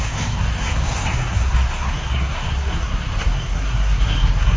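Outdoor park ambience: a steady high insect drone with a few short bird chirps, over a low rumble on the microphone.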